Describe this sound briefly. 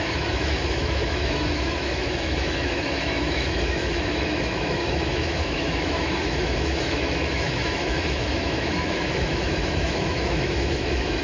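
Freight train of empty tank cars rolling past, its steel wheels running steadily over the rails.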